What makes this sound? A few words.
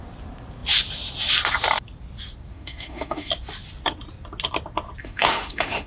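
screwdriver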